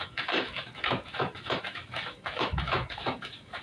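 Small deck of cards shuffled hand to hand: a run of soft, irregular card slaps, about three or four a second.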